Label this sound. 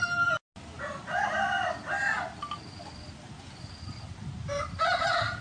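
rooster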